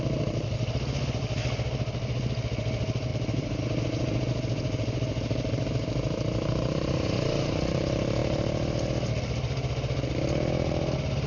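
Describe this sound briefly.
Motorcycle engine running steadily while being ridden, its pitch rising and falling a little with the throttle, with wind noise over it.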